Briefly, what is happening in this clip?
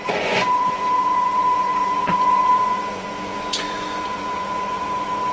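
Signal generator's steady 1 kHz test tone coming through the Hacker Hunter RP38A radio's loudspeaker as its FM tuning is aligned.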